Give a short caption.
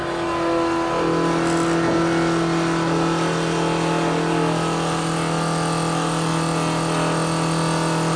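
Electric fuel pump running with a steady whine, pressurizing the fuel lines to a freshly fitted carburetor so they can be checked for leaks.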